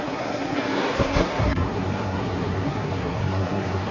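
Steady low hiss of room tone, with a few faint soft knocks about a second in.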